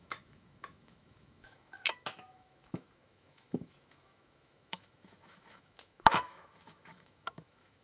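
Meat cleaver chopping raw chicken breast on a wooden block: a run of irregular sharp knocks, the loudest about two-thirds of the way through.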